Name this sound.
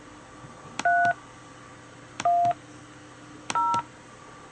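DTMF tones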